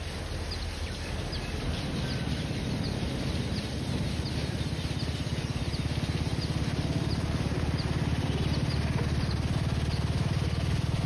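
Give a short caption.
Outdoor ambience.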